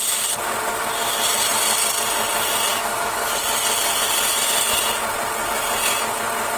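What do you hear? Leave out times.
Hand-held turning tool cutting a spinning wooden vase on a wood lathe: a steady rasping scrape of wood being shaved away, with shavings spraying off the work.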